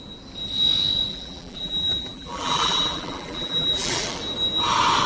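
Several recordings of sound inside a neonatal incubator, played back together: a steady high-pitched monitor alarm tone with short breaks, and, in the second half, three brief puffs of hissing air about a second apart. The overlapping sounds are the noise load a newborn hears around the clock in the incubator.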